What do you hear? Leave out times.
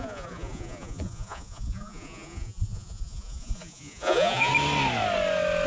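Small electric motor and propeller whining, its pitch rising and falling with throttle changes.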